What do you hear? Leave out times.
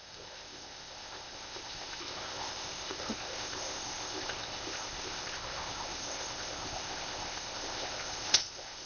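Shallow stream running steadily, broken by about five sharp cracks of dry sticks, the loudest sounds, spread irregularly through it.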